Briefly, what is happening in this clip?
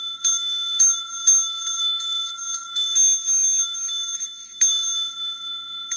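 Small Buddhist bowl bell struck repeatedly to open the sutra chanting.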